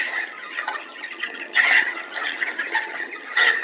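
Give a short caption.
A flock of domestic chickens clucking continuously.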